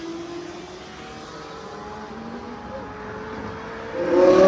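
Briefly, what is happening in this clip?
Car engines accelerating along the road, their pitch climbing steadily.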